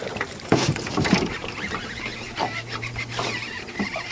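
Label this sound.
trolling motor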